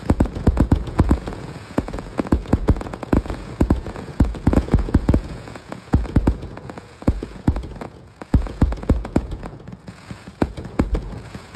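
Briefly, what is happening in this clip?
Fireworks going off: a dense, rapid crackle of many small pops, with heavier booms among them.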